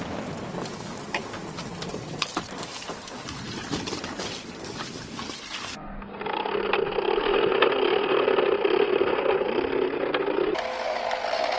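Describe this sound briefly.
Water gushing from a hose into a plastic wading pool, with irregular splashes as a dog moves about in the water.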